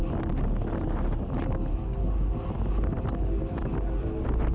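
Wind buffeting a microphone carried on a moving bicycle: a heavy, steady low rumble with scattered small knocks through it.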